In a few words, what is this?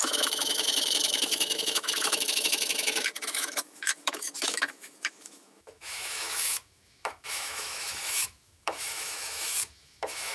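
hand scraper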